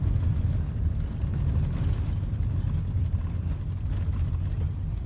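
Steady low rumble of a car driving along, heard from inside the cabin: engine and tyre noise with no distinct events.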